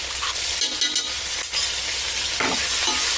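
Raw chicken pieces and onions sizzling in oil in a nonstick pan while a wooden spatula stirs them, with a few sharp scrapes and clicks of utensils against the pan.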